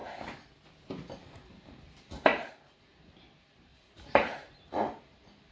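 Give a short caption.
Chef's knife cutting tomatoes in half and knocking on a wooden cutting board.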